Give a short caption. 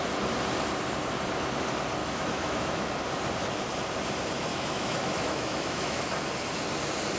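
Bulleid Battle of Britain class steam locomotive 34052 passing slowly at close range with its train of coaches, heard as a steady rush of noise.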